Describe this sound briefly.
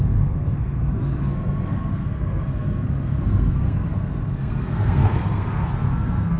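Steady low road rumble of a car driving at speed, heard from inside the cabin.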